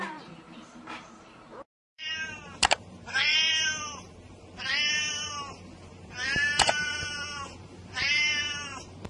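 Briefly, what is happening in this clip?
A cat meowing: one meow that rises and falls.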